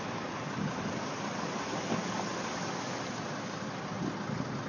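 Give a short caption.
Cars driving slowly through shallow floodwater on a parking lot, tyres hissing and swishing through the water over a low engine sound.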